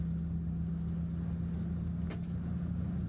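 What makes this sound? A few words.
pickup truck engine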